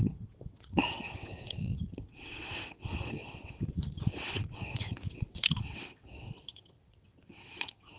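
Wind buffeting the microphone in irregular gusts, with scattered crunching and crackling; it drops to a lull about six and a half seconds in.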